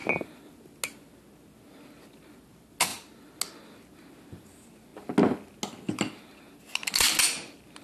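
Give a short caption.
Dry-fire clicks from a CZ75 SP01 Shadow pistol with a Cajun Gunworks disconnector.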